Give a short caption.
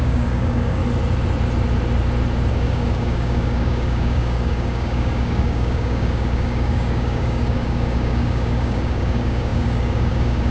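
Steady, loud low drone of a ship's engine machinery running, a deep hum that holds unchanged throughout.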